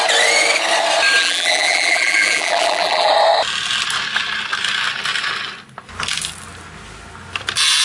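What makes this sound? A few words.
pebbles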